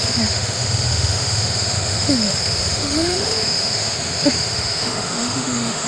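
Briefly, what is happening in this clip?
Insects chirring in a steady, high-pitched drone.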